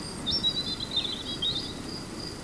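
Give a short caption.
A cricket or bush-cricket keeps up a steady, evenly pulsed high chirping, with scattered short bird calls. Underneath is a low rumble, with thunder dying away in the first moment as a storm approaches.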